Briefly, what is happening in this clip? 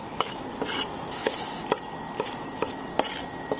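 Kitchen knife chopping glazed grilled eel on a wooden cutting board.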